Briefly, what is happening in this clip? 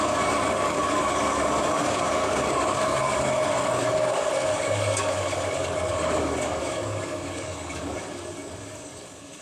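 Band saw running free with no wood in the blade, a steady motor and blade hum.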